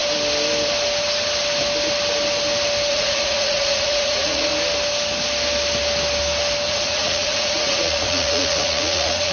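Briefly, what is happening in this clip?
Vacuum cleaner running steadily, its motor holding one unchanging whine, as a car's interior is vacuumed.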